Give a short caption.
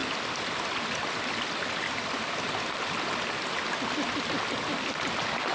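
Steady rush of flowing creek water.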